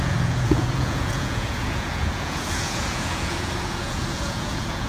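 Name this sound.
truck door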